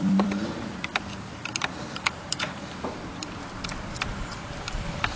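Hands working a screw and the seat-belt buckle loose from a car seat: a dozen or so small, sharp plastic-and-metal clicks and taps, scattered irregularly. A steady buzzing hum stops about half a second in.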